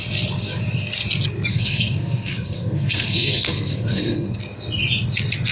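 Leaves of a small water apple tree rustling as hands and the phone move through the foliage, with faint bird chirps behind. A single sharp click about three and a half seconds in.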